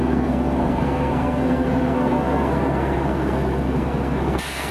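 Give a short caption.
Lxd2 narrow-gauge diesel locomotive idling with a steady, low engine hum.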